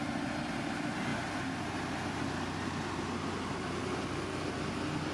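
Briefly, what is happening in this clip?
Heavy diesel engines of a SANY motor grader and Sakai SV521DF vibratory road rollers running steadily as they spread and compact a gravel road base.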